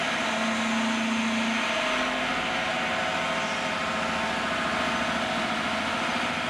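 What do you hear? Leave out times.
DTJ 100 handheld electric stone-cutting saw running as it cuts along a stone block, a steady high whine.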